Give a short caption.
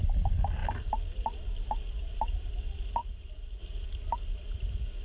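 Muffled low rumble of stream water heard with the camera submerged.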